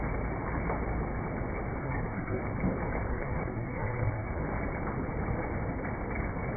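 Steady, even background noise with no distinct events.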